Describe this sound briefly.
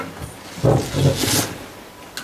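Handling noise of people shifting at the tables.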